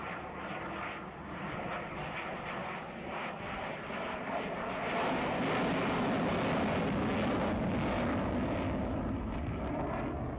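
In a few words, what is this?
jet aircraft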